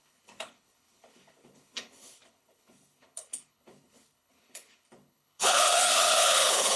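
Scattered metal clicks and knocks of hand tools working the bumper fasteners under the car. Then, near the end, a power tool starts loudly and runs steadily, its pitch dipping and recovering as it works.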